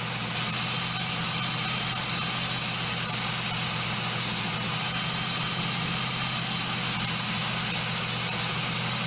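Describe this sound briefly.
1976 Ford LTD's V8 engine running steadily while it warms up, its electric cooling fans not yet switched on.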